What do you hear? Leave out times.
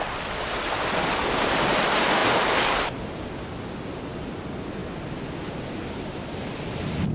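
Heavy surf on a rough sea, waves breaking and washing in, with wind gusting on the microphone.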